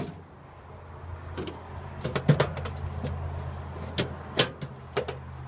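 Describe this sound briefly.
Stainless steel trash-bin flap on a food truck's side being handled.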